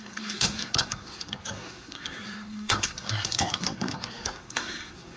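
Hand ratchet clicking in uneven runs, with metal-on-metal knocks, as a bolt is turned to draw the old rubber bushing out of a VW Super Beetle lower control arm clamped in a vise. A sharper knock comes about half a second in and another about two and a half seconds in.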